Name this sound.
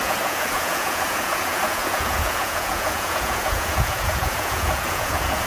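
river rapids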